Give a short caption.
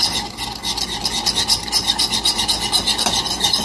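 Metal fork whisking a honey-mustard and olive-oil vinaigrette in a bowl, scraping against the bowl in quick, regular strokes.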